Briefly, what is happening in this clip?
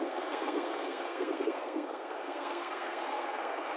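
New Holland combine harvester running steadily while it cuts and threshes rice, a continuous mechanical drone of engine and threshing machinery.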